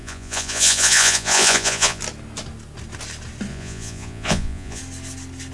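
Foil wrapper of a trading-card pack being torn open and crinkled, a rustling burst that peaks about a second in. A single knock follows about four seconds in.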